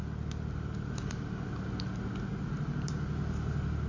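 A lock pick working the security pins inside an IFAM Uno 80 dimple shutter lock: a few sharp, isolated clicks over a steady low hum.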